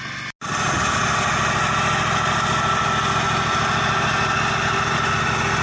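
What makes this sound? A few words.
lawn mower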